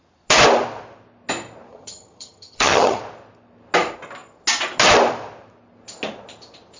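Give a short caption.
Colt 1911 .45 ACP pistol firing a magazine of slow, aimed single shots.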